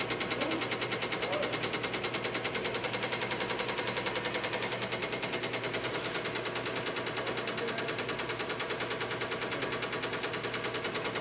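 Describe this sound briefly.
A Tajima TMFX-C1202 two-head embroidery machine hums with a few clicks.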